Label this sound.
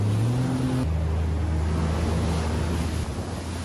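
jet ski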